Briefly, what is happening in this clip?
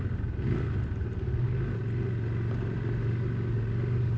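Small motorcycle engine running steadily as it is ridden at low speed on a dirt road, its note dipping briefly a few times.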